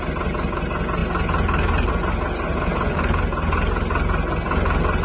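Powertrac Euro 55 tractor's diesel engine running steadily at idle.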